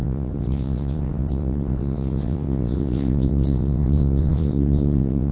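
Small birds chirping in quick, short, high calls, thickest in the first few seconds and again near the end, over a steady low rumble.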